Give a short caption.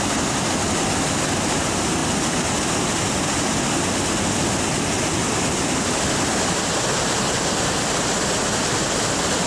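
Waterfall cascading over rocks.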